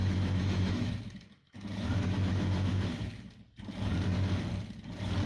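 Sewing machine stitching a trouser-leg seam. It runs in three stretches of about two seconds each and stops briefly twice between them.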